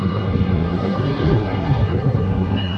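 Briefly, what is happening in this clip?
Diesel-electric locomotives at the head of a BNSF intermodal train, their engines running with a steady low drone.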